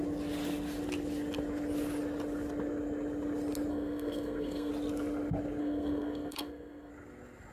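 A steady low hum with faint scattered clicks. About two-thirds of the way in there is a thump, then a sharp click, and the hum stops near the end.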